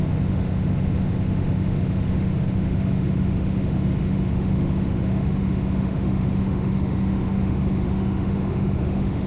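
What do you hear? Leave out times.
Interior drone of a 2008 Gillig Phantom transit bus under way, with its Cummins ISL straight-six diesel running steadily and road noise, heard from inside the cabin.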